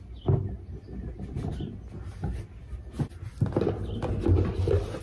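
Cardboard box being handled and opened: scattered knocks, scrapes and rustles, a sharp knock just under half a second in and a busier run of handling a little after the middle.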